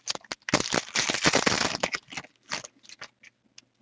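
A trading card pack's wrapper being torn open and crinkled: a dense crackle for about two seconds, then a few scattered clicks and rustles as it is handled.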